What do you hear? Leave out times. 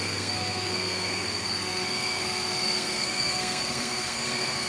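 Engine room of a Great Lakes bulk freighter with its large diesel machinery running: a loud, steady mechanical din with a constant high whine over it.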